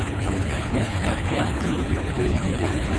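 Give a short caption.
Freight train of CSX coke hopper cars rolling past, a steady rumble and clatter of steel wheels on the rails.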